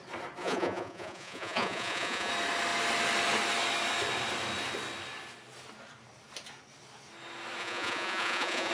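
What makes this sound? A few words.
vacuum cleaner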